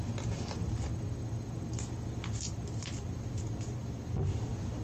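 Small paper lottery slip being handled and folded by hand: faint scattered crinkles and clicks, with a soft low thump about four seconds in.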